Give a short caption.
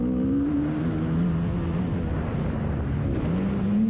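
Honda CRF250R motocross bike's single-cylinder four-stroke engine ridden hard, its note climbing and falling as the throttle is worked through the gears.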